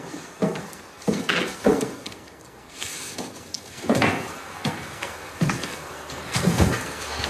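A door being opened, followed by a series of separate knocks and thuds spread over several seconds.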